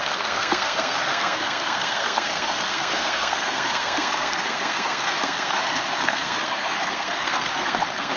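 Small rocky creek running over stones and through a little cascade, a steady rush of water that cuts off suddenly near the end.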